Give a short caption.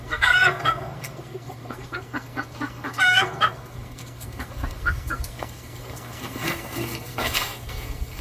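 Chickens clucking.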